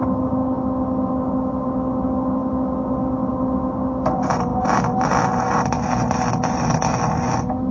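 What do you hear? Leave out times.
MIG welding on steel.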